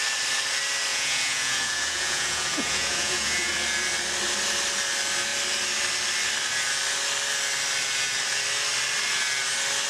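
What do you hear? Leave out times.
Handheld electric angle grinder running continuously while its disc grinds and sands monkeypod wood, a steady grinding hiss with the motor's pitch wavering up and down.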